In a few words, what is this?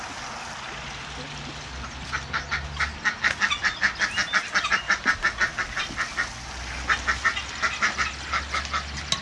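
duck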